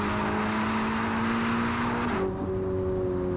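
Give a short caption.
Ferrari SF90's twin-turbo V8 with a Novitec sport exhaust, heard from inside the cabin while driving at speed. Its drone holds steady, dips in pitch and comes back.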